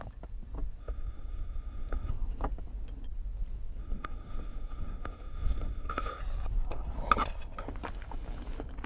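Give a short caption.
Close-up chewing and biting: a person eating hard-boiled egg with chopsticks, with many small, irregular mouth clicks.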